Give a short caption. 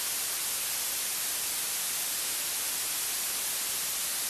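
Steady, unchanging white noise: an even, bright hiss with most of its weight in the high end.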